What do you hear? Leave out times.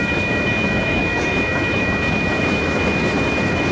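Train rolling past on the rails: a steady rumble and rattle of railroad cars, with a constant high-pitched ringing tone over it.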